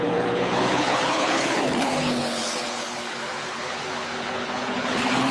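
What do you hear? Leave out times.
Race car engines passing through a corner one after another.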